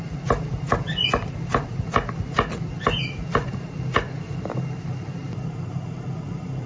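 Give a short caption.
Kitchen knife slicing cucumber on a wooden cutting board.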